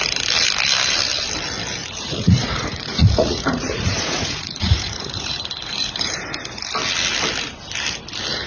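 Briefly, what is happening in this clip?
Spinning reel whirring and clicking under the load of a hooked carp being played.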